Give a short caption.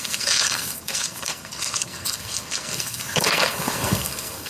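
Paper rustling and tearing as pages are torn from a small spiral notepad and handled, in a series of short rustles.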